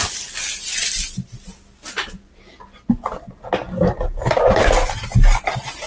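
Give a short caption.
Cardboard blaster box of trading cards being torn open and its wrapped card packs ripped and crinkled, in irregular bursts of tearing and crackling with quieter handling between.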